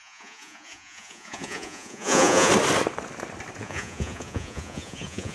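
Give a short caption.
Loaded wheelbarrows pushed over gravelly ground, with a steady run of small crunches and rattles.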